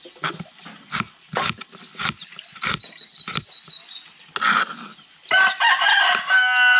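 A kitchen knife chopping red onion on a plastic cutting board, in sharp, irregular taps, with high chirping calls throughout. About five and a half seconds in, a rooster crows once, the loudest sound.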